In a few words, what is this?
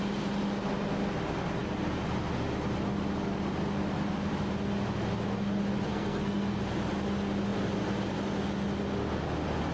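diesel generator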